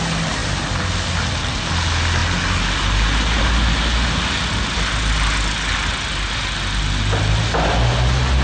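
Street traffic noise: car tyres hissing on a wet, slushy road over a low rumble. A few sharp knocks near the end.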